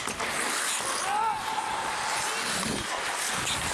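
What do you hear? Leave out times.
Ice hockey skates scraping and carving on the rink, with sharp clicks of sticks and puck now and then.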